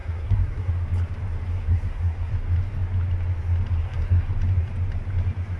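Steady low rumble of city street ambience, wavering in level, with a few faint ticks over it.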